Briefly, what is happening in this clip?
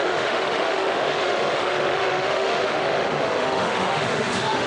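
A field of dirt-track modified race cars running at racing speed around the oval, their V8 engines blending into one loud, steady drone.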